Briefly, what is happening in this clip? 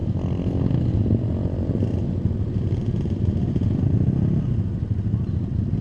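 Several single-cylinder supermoto motorcycles, Kawasaki KLX D-Tracker among them, idling close by: a steady low rumble.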